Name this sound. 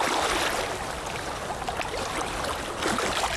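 lake water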